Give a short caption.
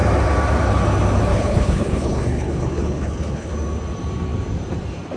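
KE65 diesel locomotive pulling a container freight train away from a stop.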